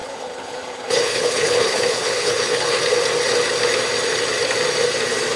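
Horizontal metal-cutting band saw cutting through a 3-inch stainless steel exhaust pipe at an angle, as one of a series of wedge (pie) cuts. The saw gets louder about a second in as the blade bites into the steel, then cuts with a steady tone and a rasp, and falls away near the end.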